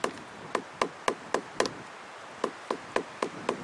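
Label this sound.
root stripping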